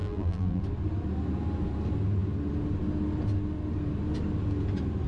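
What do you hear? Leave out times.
Tigercat 610E skidder's diesel engine running steadily under work, with a higher whine that rises and falls a few times. There are a few sharp clicks or knocks early on.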